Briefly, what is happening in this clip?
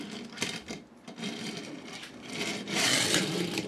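Plastic toy airport pieces and toy planes being handled, with irregular clattering, rattling and scraping in short bursts.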